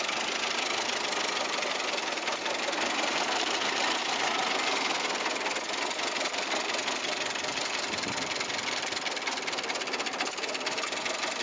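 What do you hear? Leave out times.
1923 Dodge Touring's four-cylinder L-head engine idling steadily, heard close up under the open hood.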